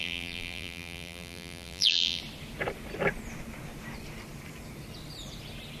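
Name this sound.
osprey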